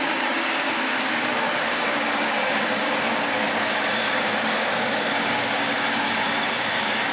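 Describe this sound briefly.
Heavy diesel machinery running steadily under load, with a thin high whine over the engine noise.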